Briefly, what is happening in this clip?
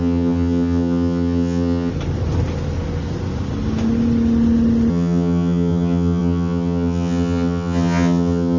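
Double-decker bus engine and transmission heard from inside the passenger saloon as the bus pulls away.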